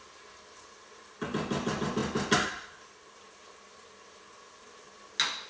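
Wooden spoon scraping and rattling quickly against the Instant Pot's stainless steel inner pot for about a second, while stirring reducing wine. A single sharp clack near the end as the spoon is laid down.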